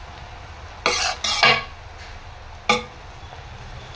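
Metal spoon scraping and knocking against a metal pan while stirring fried rice: two quick scrapes about a second in, then a single short one near three seconds.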